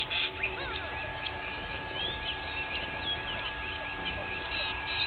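Many wild birds calling and chirping at once in a morning chorus, with short whistles and rising and falling notes overlapping. A thin steady high tone starts about half a second in. A sharp, louder call sounds just before the end.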